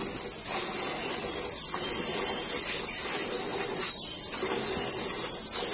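Milk squirting from a cow's teats into a metal bucket during hand milking: a high hiss that, from about three and a half seconds in, settles into a regular pulse of two to three squirts a second.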